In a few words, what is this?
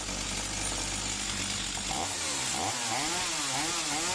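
chainsaw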